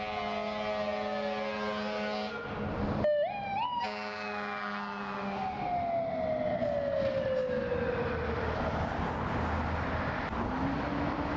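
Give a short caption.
Fire apparatus sirens with engine and road noise: a mechanical Q siren winding down in long, slowly falling wails.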